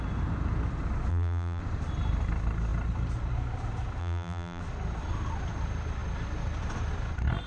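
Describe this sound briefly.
Exhaust of a Ford Aspire TDCi turbodiesel with a partial free-flow exhaust and extension tip, burbling steadily at the tailpipe while the car drives, over road and tyre noise.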